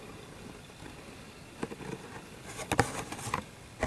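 Plastic blister pack on a Hot Wheels card being handled, with faint crinkling and clicking. It is quiet at first, then a few clicks come near the middle and a cluster of crackles about three seconds in.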